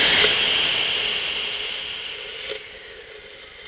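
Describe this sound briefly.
Onboard camera in a climbing model rocket.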